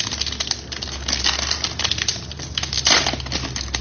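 Foil wrapper of a Panini Rookies & Stars football card pack being torn open and crinkled by hand: irregular crackling with a couple of louder bursts near the end.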